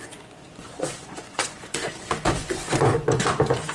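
Cardboard box and its packaging being handled and opened: a run of short crackles, taps and rustles that starts about a second in and grows busier toward the end.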